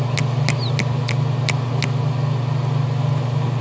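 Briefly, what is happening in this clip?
Newly hatched Coturnix quail chicks peeping.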